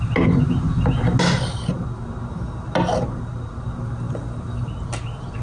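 Kitchen utensils knocking sharply three times, about a second and then a second and a half apart, the second knock trailed by a short scrape, then a few faint clicks near the end.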